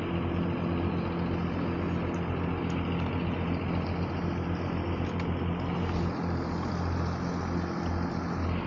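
A steady engine drone holding one pitch, with a few faint ticks over it.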